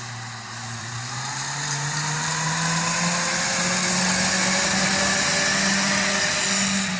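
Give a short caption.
Engine of a small soft-top 4x4 revved hard while drifting in circles on snow.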